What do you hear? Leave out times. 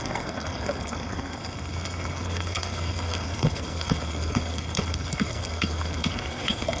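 Food cooking in a pan on a camp stove, giving sharp irregular pops and ticks.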